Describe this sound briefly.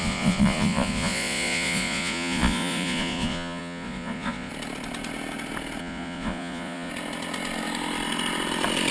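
Chainsaw running at low throttle while branches snap and brush past, giving irregular sharp cracks and knocks over the steady engine sound.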